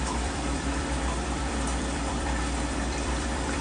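A steady hiss over a low hum: a second chicken steak cooking in a covered frying pan on the stove.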